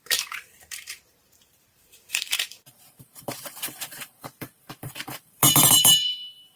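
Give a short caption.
Kitchen prep sounds at a stainless steel mixing bowl: scattered clinks and taps of a spoon on the bowl, and an eggshell being cracked and pulled apart.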